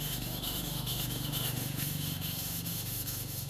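A large steel knife blade ground back and forth by hand on a natural sharpening stone: a steady gritty rubbing, stroke after stroke, as the stone bites into the steel and wears it down.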